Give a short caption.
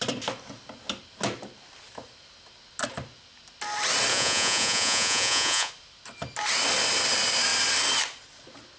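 Cordless drill boring holes through a plastic drilling template into a melamine-faced chipboard panel.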